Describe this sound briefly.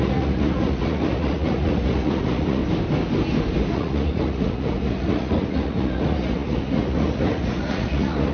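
Seoul Subway Line 1 electric train heard from inside the carriage running through a tunnel: a steady rumble with wheels clattering over the rails.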